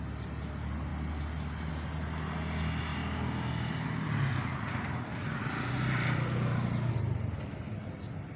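A motor engine drones low and steadily, swelling louder about five and a half seconds in and easing off again near the end.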